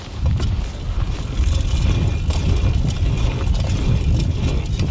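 Wind buffeting the camera microphone and BMX tyres rolling over a dirt trail, a steady low rumble that grows louder about one and a half seconds in, with faint scattered clicks and rattles.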